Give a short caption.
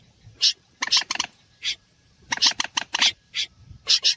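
Bird-lure recording of moorhen and snipe calls.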